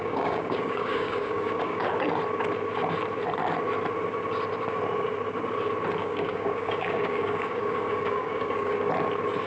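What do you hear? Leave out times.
A pug licking and biting at an orange ice lolly on a stick: irregular wet smacks and small crunches, over a steady background hum.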